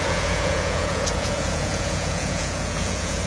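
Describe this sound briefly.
TG 120 crawler bulldozer's diesel engine running steadily under load as the blade pushes a pile of earth.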